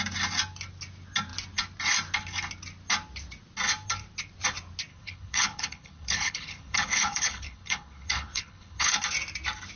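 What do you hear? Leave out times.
Thin flat-blade screwdriver scraping and tapping at a worn kick-start shaft oil seal in a two-stroke engine's casing to prise it out.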